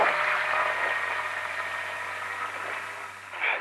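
Rally car engine running steadily at low revs, heard from inside the cabin, fading out gradually. A brief faint sound comes near the end.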